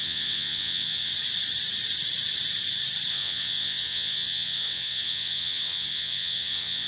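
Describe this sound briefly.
Steady, dense drone of insects buzzing in chorus, high-pitched and unbroken.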